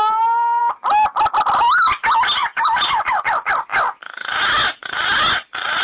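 Green pigeon (punai) call used as a lure for calling the birds in: a rising whistled note, then a fast run of short warbling notes, ending in three harsh rasping bursts.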